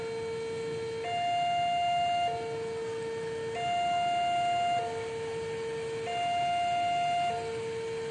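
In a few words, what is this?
warning siren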